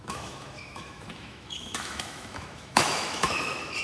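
Badminton doubles rally: a series of sharp racket hits on the shuttlecock, roughly one a second, the loudest about three seconds in.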